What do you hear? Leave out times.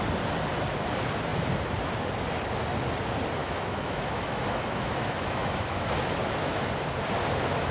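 Autorack freight cars rolling past: a steady roar of wheels on rail, mixed with wind buffeting the microphone.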